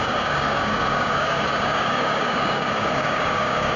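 Heavy military truck's diesel engine running steadily as the tractor-trailer moves slowly.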